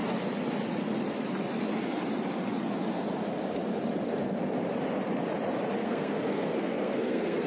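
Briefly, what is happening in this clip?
Sea water washing over rocks at the shoreline, a steady rushing sound.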